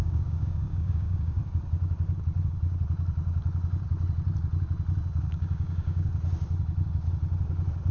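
2006 Ducati Monster 620's air-cooled L-twin engine running at low speed in slow traffic, a steady low rumble with a lumpy beat.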